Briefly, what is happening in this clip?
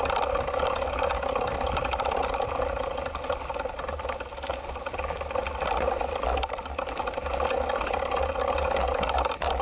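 Mountain bike rolling fast over a dirt trail, heard from a camera on the handlebars: a steady rushing noise of tyres and air.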